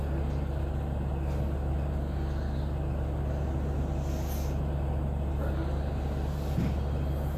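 A steady low background hum with no speech, broken by one short knock a little before the end.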